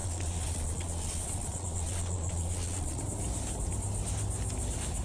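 Insects chirping in a steady, fast-pulsing high drone, with a low steady rumble underneath.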